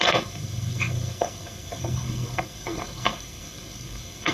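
Light clicks and taps of watchmaking tools being handled on a bench: a sharp click just after the start as a plastic oil pot is put down, a few faint irregular ticks, and another sharp click near the end as fingers take hold of the metal movement holder.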